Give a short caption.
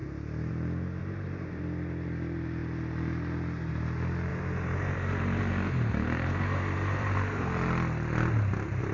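Polaris Scrambler 500 quad's single-cylinder four-stroke engine revving up and down as it is ridden off-road.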